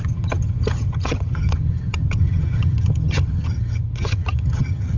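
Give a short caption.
A blade cutting and scraping the hard horn of a donkey's overgrown hoof during hoof trimming.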